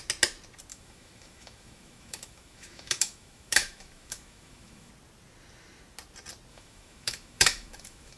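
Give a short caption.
Irregular light metallic clicks and ticks of an offset diamond lock pick and tension wrench working the pin stack of an Arrow six-pin rim cylinder, with a few sharper clicks scattered through.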